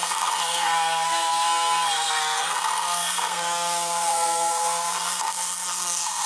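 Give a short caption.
DeWalt 20V cordless reciprocating saw with a bi-metal blade sawing through the hardened strip steel of a Catstrap on an exhaust pipe.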